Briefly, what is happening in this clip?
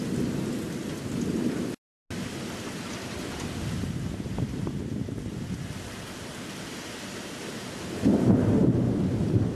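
Thunder rolling over steady rain.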